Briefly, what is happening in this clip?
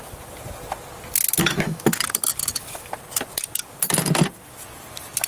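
Torque wrench ratcheting on a socket extension to tighten a diesel injector's hold-down bolt: several short bursts of metallic clicking and rattling.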